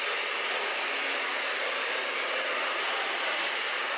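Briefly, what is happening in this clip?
Hand-held hair dryer blowing steadily.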